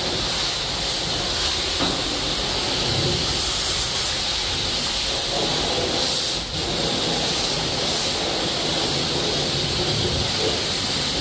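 Steady hiss of high-pressure water spraying a semi truck in a wash bay.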